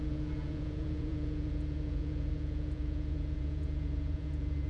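2006 Infiniti FX35's 3.5-litre V6 idling steadily.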